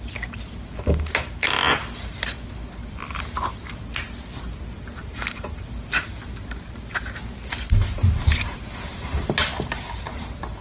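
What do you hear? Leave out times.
Clear jelly putty squeezed and pressed between fingers, making scattered sticky clicks and small pops.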